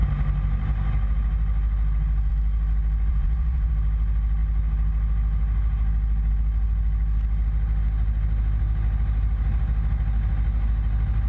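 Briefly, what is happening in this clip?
Piper PA-15 Vagabond's small four-cylinder air-cooled engine and propeller running steadily at low power, heard from inside the cockpit.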